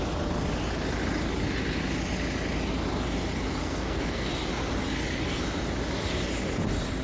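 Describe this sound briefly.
Steady rumble and hiss of jet aircraft noise on an airport apron.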